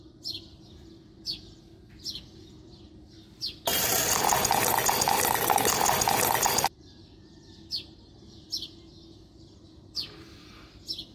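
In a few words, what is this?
bird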